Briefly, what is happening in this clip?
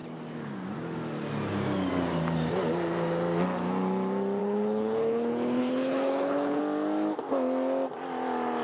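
Rally cars at full throttle. A classic Porsche 911's flat-six pulls hard as it approaches.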